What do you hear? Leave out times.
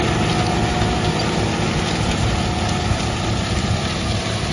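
Case IH 580 Quadtrac tracked tractor's diesel engine running steadily under load as it pulls a tillage implement through corn stubble.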